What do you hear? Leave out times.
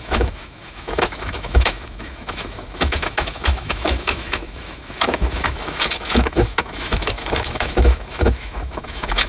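Hands fitting an LED TV's diffuser sheet and plastic panel frame: irregular clicks, taps and knocks of plastic and metal parts.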